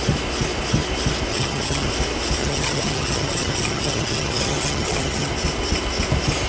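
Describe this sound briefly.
Steel knife blade rubbed back and forth on a soft Suita Japanese natural whetstone, a faint, rhythmic scraping of repeated strokes, polishing the blade.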